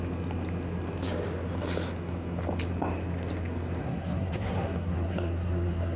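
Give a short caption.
Close-miked chewing and mouth sounds of a person eating spicy noodles: scattered small clicks and smacks over a steady low hum.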